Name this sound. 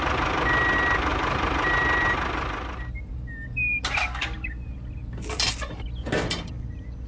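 reversing alarm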